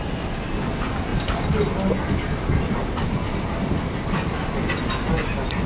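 Two dogs play-wrestling on carpet: faint scuffling of paws and bodies with occasional soft dog noises.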